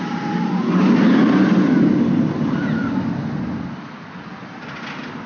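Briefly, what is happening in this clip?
B&M hyper coaster train running along its steel track past the listener.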